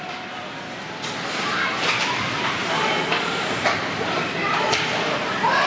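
Ice hockey rink sound during play: skates scraping the ice and sharp clacks of sticks on the puck, under the voices of spectators calling out. The crowd noise swells from about a second in.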